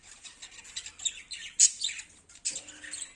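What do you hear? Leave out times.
Guinea pigs feeding on a heap of fresh greens.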